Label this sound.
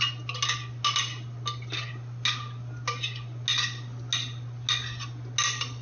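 kitchen utensils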